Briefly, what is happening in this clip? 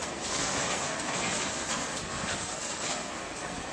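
Hitachi excavator demolishing a brick building.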